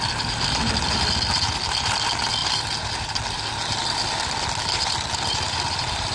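Small plastic toy, a crawling-baby figure on wheels, pushed by hand over rough stone. Its wheels and gears make a steady, rapid rattling whir.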